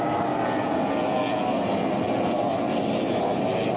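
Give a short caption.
Formula One tunnel-hull powerboats' two-stroke racing outboard engines running hard, a steady high-pitched drone that wavers slightly in pitch.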